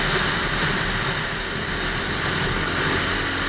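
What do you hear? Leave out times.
Motorcycle engine running steadily under way, mixed with wind rushing over the microphone.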